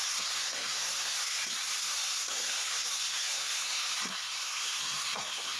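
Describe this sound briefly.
Tomatoes and brinjal frying in hot oil in a metal kadai: a steady sizzling hiss that slowly eases. A steel ladle stirs and knocks against the pan.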